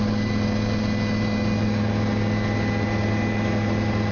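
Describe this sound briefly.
Helicopter's engine and rotor running steadily in flight, heard from inside the cabin: a loud, even hum with deep steady tones that does not change.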